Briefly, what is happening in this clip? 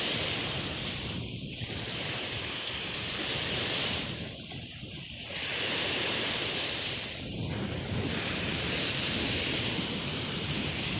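Wind-driven lake waves washing against the shore, with wind buffeting the microphone.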